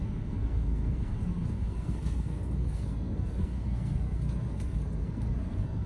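Steady low rumble of a Mitsubishi car's engine running, heard from inside the cabin.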